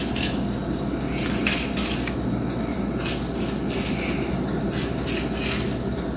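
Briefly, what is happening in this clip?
Knife cutting through rolled biscuit dough and scraping on a granite countertop: a series of short, faint scrapes in small clusters.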